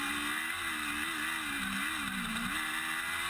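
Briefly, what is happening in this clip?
Formula SAE race car engine heard close up from the car's roll bar, revving up and down over and over as the car accelerates out of corners and brakes into them.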